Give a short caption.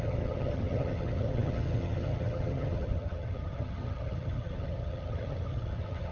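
Alex regional passenger train running along the line, heard from inside a coach.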